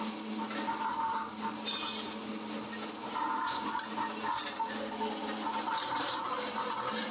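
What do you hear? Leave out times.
Chain-drive electric concrete mixer running: the electric motor hums steadily while the belt and chain drive turn the drum, under a continuous mechanical rattle.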